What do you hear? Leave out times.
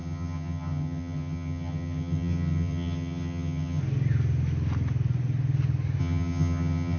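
A motor vehicle engine running steadily.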